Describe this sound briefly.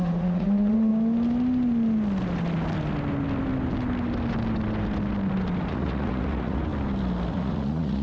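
Fully built turbocharged jet ski engine on a full-throttle speed run. Its pitch rises and falls several times as the throttle is worked.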